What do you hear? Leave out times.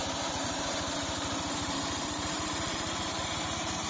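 Single-cylinder diesel engine of a two-wheel hand tractor converted into a brush mower, running steadily under load as it drives through undergrowth.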